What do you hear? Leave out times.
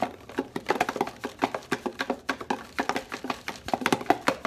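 Marbles rolling and knocking against the walls of a cardboard box that is being shaken back and forth, a rapid, irregular clatter of clicks and thuds.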